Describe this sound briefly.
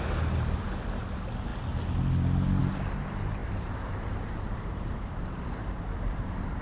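Steady outdoor rush of wind and water along the shore, mixed with the low drone of passing traffic engines.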